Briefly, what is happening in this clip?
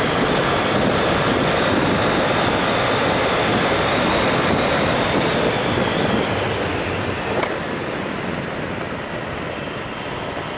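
Bajaj Avenger 220 motorcycle underway on an open road, heard from a camera on the bike: steady wind rush and engine and road noise.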